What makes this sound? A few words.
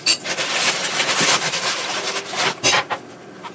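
foil wrapper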